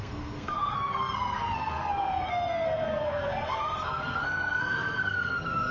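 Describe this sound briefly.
Emergency vehicle siren wailing.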